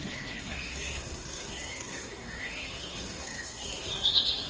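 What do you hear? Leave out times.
Mixed evening birdsong: several birds singing and calling in short, scattered phrases.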